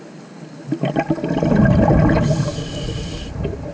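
Underwater exhalation bubbles from a diver's scuba regulator, a rough bubbling rumble starting about a second in and loudest near the middle, followed by a hiss of about a second as the diver breathes in through the regulator.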